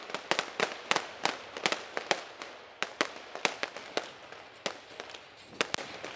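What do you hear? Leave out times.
Aerial fireworks display: a quick run of bursting shells and crackling bangs.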